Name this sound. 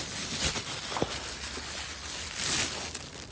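plastic wrapper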